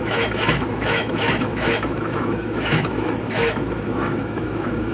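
Cricut Maker cutting machine cutting thin felt: its motors whir in short strokes, about three a second, as the tool carriage and mat shuttle back and forth.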